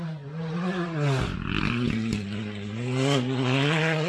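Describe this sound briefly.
A rally car's engine revving hard on a gravel stage, its pitch rising and falling with the throttle and gear changes.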